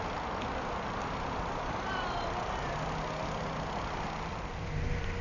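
Steady rolling and wind noise from a recumbent trike moving along a paved path, heard on a camera mounted on the trike. A low steady hum joins about halfway through.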